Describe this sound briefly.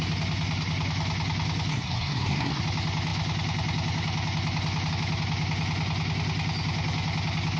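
Stationary diesel engine running steadily at constant speed, driving a clay brick extruder.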